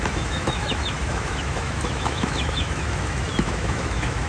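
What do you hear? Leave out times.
Chicks peeping: short, high chirps scattered throughout, over a steady low background noise.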